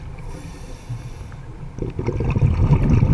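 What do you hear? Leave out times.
Scuba diver breathing through a regulator underwater: a hiss on each inhale.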